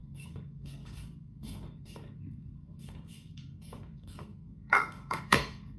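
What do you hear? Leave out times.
A small glass spray bottle being handled and sprayed: a quick series of short hissing spritzes and clicks.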